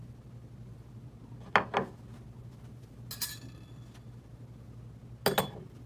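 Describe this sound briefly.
A ceramic bowl set down on a wooden tabletop with a knock.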